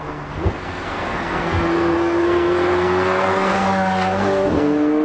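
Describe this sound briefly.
McLaren 720S's twin-turbocharged V8 accelerating past, its note rising steadily and broken by several quick gear changes, each a brief crack as the pitch steps.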